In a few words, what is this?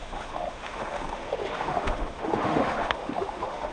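wading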